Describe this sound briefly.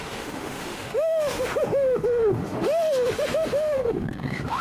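Steady rushing noise of a Mack spinning coaster car riding its steel track at speed, with wind on the microphone.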